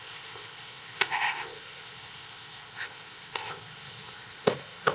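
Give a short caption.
Fried milkfish simmering and sizzling in sauce in a pan, with a steady hiss throughout. A metal spoon clinks and scrapes against the pan now and then as the sauce is spooned over the fish.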